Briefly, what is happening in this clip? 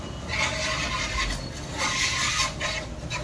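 Engine oil dipstick being handled to check the level after an oil fill: several short bursts of rubbing and scraping as it is drawn from its tube, wiped and slid back.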